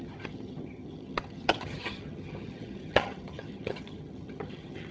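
Scattered light clicks and taps from a small cardboard product box being handled and turned in the hands, the loudest about three seconds in.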